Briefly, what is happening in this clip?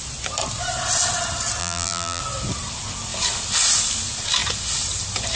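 A metal spoon stirs and scrapes a spice-paste broth in a metal wok over a gas burner, with repeated short clinks against the pan over a light sizzle.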